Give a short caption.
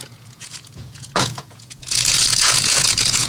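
Wrapping on a sealed box of baseball card packs being handled and torn open: a series of short rustles and clicks.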